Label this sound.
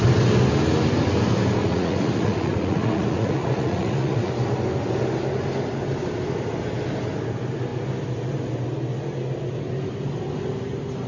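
race cars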